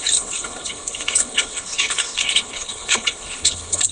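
A person biting into and chewing a mouthful of burger: a run of short, irregular mouth clicks and smacks.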